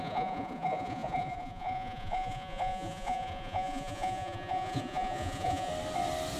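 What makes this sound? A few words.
level crossing bell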